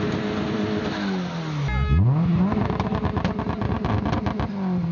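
Honda Civic hatchback's engine revving hard. It is held at high revs, drops to a low idle about two seconds in, then snaps back up and holds there with rapid popping before the revs fall again near the end.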